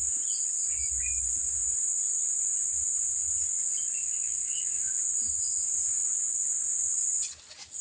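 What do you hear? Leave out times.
Steady high-pitched chorus of insects, crickets or the like.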